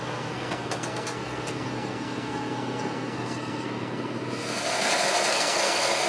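A steady low machine hum, then about two-thirds of the way through a hand-held pneumatic air tool starts up with a loud, hissing run as it works against an aircraft's sheet-metal skin, stopping at the end.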